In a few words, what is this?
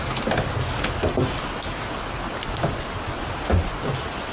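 door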